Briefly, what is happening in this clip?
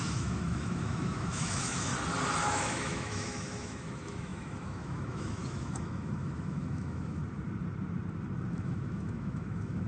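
Steady road and engine noise heard from inside a moving car in city traffic, rising in two louder swells of traffic sound.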